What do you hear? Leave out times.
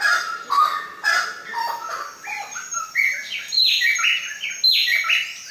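Wild birds calling and singing: a dense run of rapid repeated chirps and whistles from several birds.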